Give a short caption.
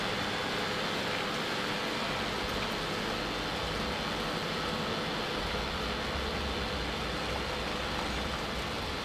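Heavy truck and a multi-wheeled house-moving trailer passing close by, with the engine running and tyres rolling on the road.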